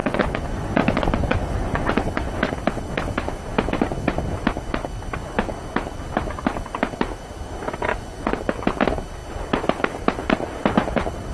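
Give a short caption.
Fireworks barrage.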